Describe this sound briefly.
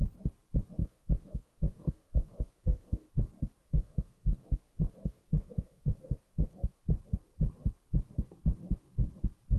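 A man's heartbeat, recorded close up: steady, evenly spaced low thuds that keep a regular rhythm throughout.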